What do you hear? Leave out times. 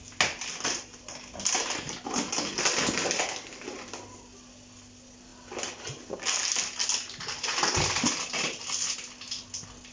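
Rustling and crinkling of a plastic packet with light knocks and clicks of things being handled on a kitchen counter, in two spells with a short quiet pause between them.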